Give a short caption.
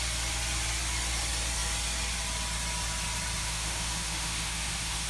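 Hydraulic rock splitter at work: the steady hum and hiss of its hydraulic power unit running under load as the splitting cylinder forces a drilled hole in the bedrock apart.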